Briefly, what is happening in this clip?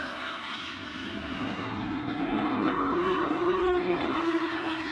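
Yamaha R1 superbikes' crossplane inline-four engines at racing revs, one bike after another going by, each engine note rising and falling in pitch, about eight passes in all.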